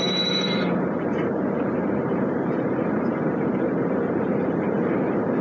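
Casablanca Artisan ceiling fan running on its highest speed: a steady whoosh of moving air with a faint steady motor hum. In about the first second a brief high-pitched electrical hum sounds, as this fan does when a control button is pressed.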